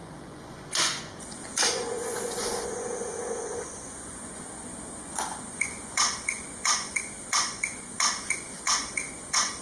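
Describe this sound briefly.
Turn-signal click unit on a Honda CT125 clicking evenly in time with the flashing LED indicators, fitted so the signals make an audible tick. Two sharper clicks and a short hum come first.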